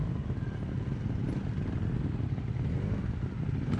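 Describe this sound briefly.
Trials motorcycle engines running at low revs.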